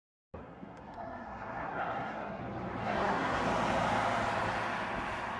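Road traffic: a vehicle passing on the highway, its tyre and engine noise swelling to a peak a few seconds in and then cutting off suddenly.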